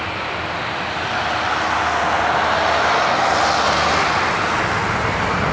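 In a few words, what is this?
jet airliner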